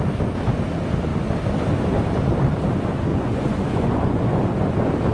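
Rough sea surf washing against the shore in a steady rush, with wind blowing on the microphone.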